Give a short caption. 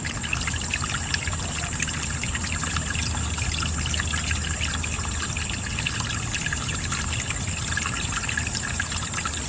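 Steady trickle of running water, with a constant faint high-pitched whine above it.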